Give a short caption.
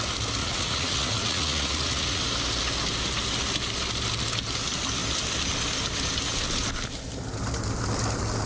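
A fishing boat's engine and deck machinery running steadily with a low hum, under a broad rush of noise.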